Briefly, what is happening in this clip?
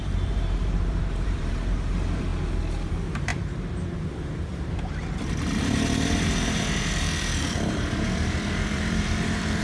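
Small Ryobi 1000 W portable generator engine running.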